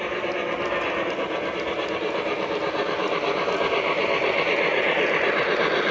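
Lionel O-gauge PRR USRA 2-8-8-2 model steam locomotive and its freight cars rolling past on three-rail track: a steady mechanical running sound with a fast clatter of wheels on rail. It grows louder as the train comes by and is loudest toward the end.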